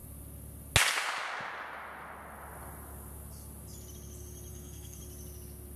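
A 7mm-08 rifle bullet striking a hanging AR500 steel plate: one sudden sharp crack about a second in, loud against the background, with a ringing, echoing tail that dies away over about a second.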